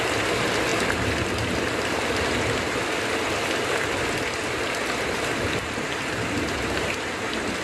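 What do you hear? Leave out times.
Heavy rain falling steadily on a tin roof, with runoff streaming off the roof edge; an even, unbroken wash of rain noise.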